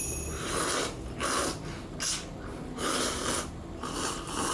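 A person slurping soba noodles, about five quick, airy slurps in a row.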